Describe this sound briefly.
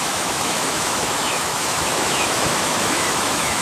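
Steady background hiss with a few faint, short, high chirps scattered through it.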